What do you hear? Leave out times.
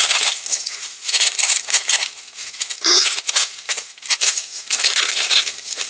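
Thin sapling stems being cut with a hand blade: irregular sharp cracks and snaps of green wood over dry leaves and twigs rustling.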